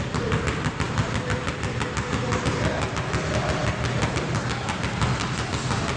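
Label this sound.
basketball dribbling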